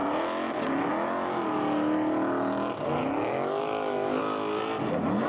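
Formula Offroad hillclimb buggy's engine revving hard at full throttle up a steep gravel slope, its pitch rising and falling again and again as the throttle works, with a brief dip about two and a half seconds in.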